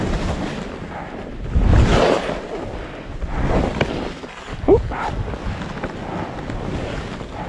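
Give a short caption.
Skis hissing over snow while wind buffets a GoPro's microphone during a fast descent. The rush comes in surges.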